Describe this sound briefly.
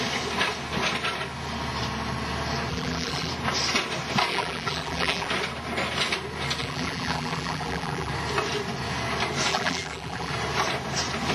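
Hydraulic excavator's diesel engine running steadily under load while its arm breaks up reinforced concrete.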